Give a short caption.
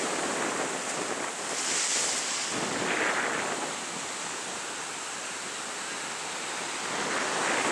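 Ocean surf: waves breaking and whitewater washing in as a steady rush.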